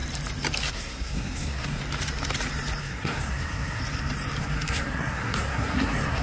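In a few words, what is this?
insect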